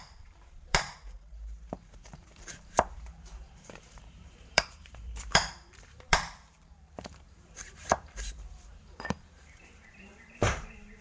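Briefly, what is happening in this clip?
A metal rammer is pounded down into a cardboard firework tube to pack a clay plug tight, giving about twenty sharp knocks at an uneven pace.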